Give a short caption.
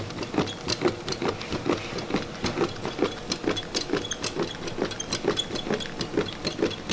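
Homemade candle-heated Stirling engine running on its own.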